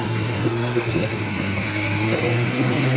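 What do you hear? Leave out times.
Turbocharged diesel engine of a modified New Holland pulling tractor at full throttle, dragging a weight sled.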